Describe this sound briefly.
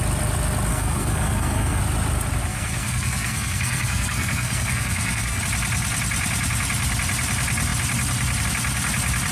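Vintage farm tractor engines running steadily under load while ploughing.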